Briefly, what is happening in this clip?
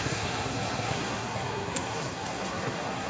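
Steady outdoor background noise with a low rumble, and no distinct sound from the monkey.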